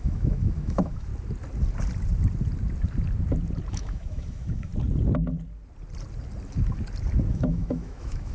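Canoe paddles stroking through lake water, each stroke splashing and dripping beside the hull, over a low rumble of wind on the microphone.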